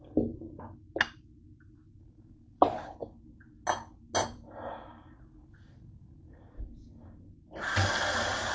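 A glass pot lid and a metal spoon clink and knock against a cooking pot several times as the lid is set on. About seven and a half seconds in, a kitchen sink faucet is turned on and water runs steadily.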